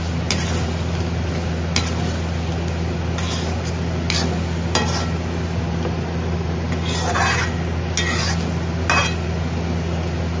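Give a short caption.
A metal spatula stirring thick curry gravy in a steel kadai, striking and scraping the pan with about nine sharp clinks at irregular intervals. Underneath there is a steady low hum and a faint sizzle from the simmering gravy.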